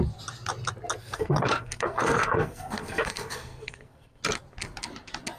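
Footsteps of a heifer and the man leading her on a rope across a hard yard: scattered clicks and scuffs of hooves and sandals, with a denser scuffling stretch about one and a half seconds in.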